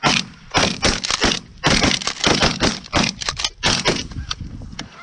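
Several hunters firing shotguns in a rapid volley, many shots close together and some overlapping, for about four seconds before the firing stops.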